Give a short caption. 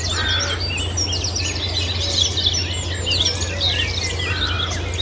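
Many birds chirping and singing at once in a countryside soundscape, with a lower repeated call that comes and goes, over a steady low hum.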